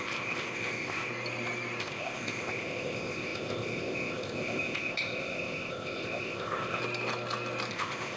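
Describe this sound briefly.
Hurom slow masticating juicer running with a steady motor hum and whine, its auger grinding soaked almonds and water into almond milk, with irregular sharp clicks and cracks as the nuts are crushed.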